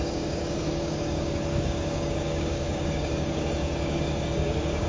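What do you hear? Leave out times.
Tow truck engine running, with a few sharp clanks.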